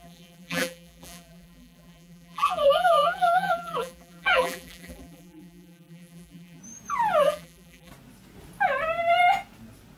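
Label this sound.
dog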